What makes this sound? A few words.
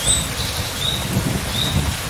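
rain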